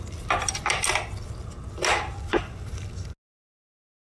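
Sharp metallic clicks and clinks of a wrench working the chain adjuster bolt at a motorcycle's rear axle, about five in two seconds, before the sound cuts off to dead silence.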